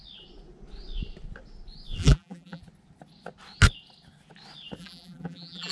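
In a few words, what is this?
bird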